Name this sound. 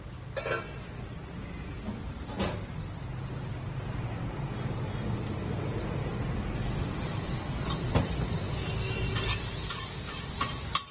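spatula on tawa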